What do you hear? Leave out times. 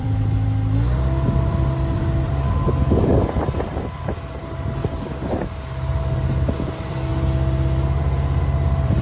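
Bobcat 743B skid steer's engine running as the machine drives and turns.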